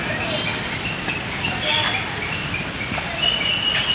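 Children's voices chattering and calling, with no clear words.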